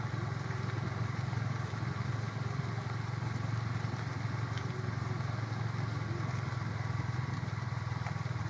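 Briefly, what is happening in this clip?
Small motorcycle engine running steadily while the bike is ridden along at an even speed.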